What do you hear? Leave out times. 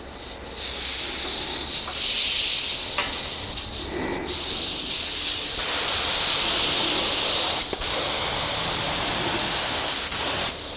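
Paint spray gun spraying primer in passes.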